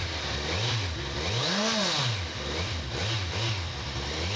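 2012 Kawasaki Z1000's inline-four engine being revved in a series of quick throttle blips from idle, each rising and falling in pitch, the highest blip about two seconds in.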